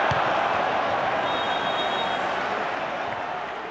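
Football stadium crowd noise, a steady wash of many voices that eases slightly toward the end, as the home side win a corner.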